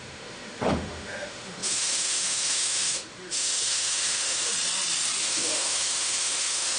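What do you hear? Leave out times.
Pneumatic spray gun spraying adhesive.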